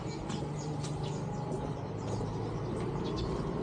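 A small vehicle engine runs steadily at low revs while birds chirp repeatedly in short, high calls.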